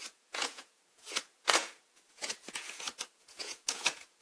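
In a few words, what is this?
playing cards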